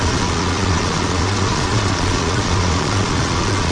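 Steady background hiss with a low, even hum: room tone and recording noise, with no distinct event.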